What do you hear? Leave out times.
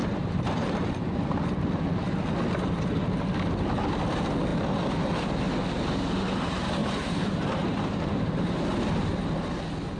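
Snowmobile engine running under way with a steady drone.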